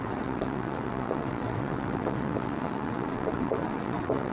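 Marker pen writing on a whiteboard: faint scratchy strokes and light ticks, two sharper taps near the end, over steady room hiss.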